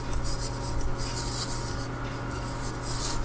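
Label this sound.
crochet hook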